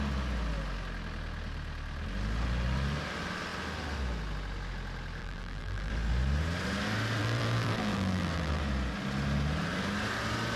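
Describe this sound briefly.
A 4x4's engine revving up and falling back again and again as the vehicle tries to drive out of deep snow. Each rev comes with a hiss that fits tyres spinning in snow, and the engine drops back between attempts.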